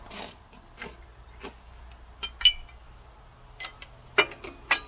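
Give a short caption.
Steel drawbar with a ball mount being handled against a compact tractor's three-point hitch: scattered metal clinks and knocks.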